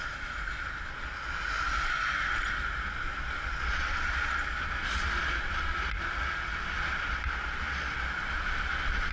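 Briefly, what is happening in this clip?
Honda CBR motorcycle riding along a road, heard from a GoPro mounted on the bike: steady engine and road noise with low wind rumble on the microphone and occasional knocks from bumps.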